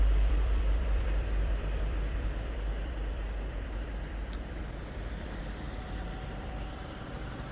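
Wind rumble on the microphone and road noise from a moving vehicle, fading steadily as it slows down.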